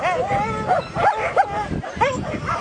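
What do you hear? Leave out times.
Dogs barking and yipping over and over without a break, with people's voices mixed in.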